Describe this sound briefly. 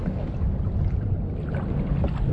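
Wind buffeting the microphone over small waves slapping and lapping against a kayak's hull on a choppy sea, with a few faint clicks among them.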